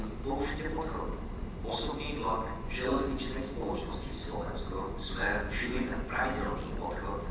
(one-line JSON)
{"title": "Železničná, Vrútky, Slovakia - Activity at Vrútky Train Station", "date": "2020-11-07 13:08:00", "description": "A short clip capturing activity at Vrútky train station. Trains passing and stopping at the station, automated PA announcements, diesel enging idling, diesel locomotive passing.", "latitude": "49.11", "longitude": "18.92", "altitude": "380", "timezone": "Europe/Bratislava"}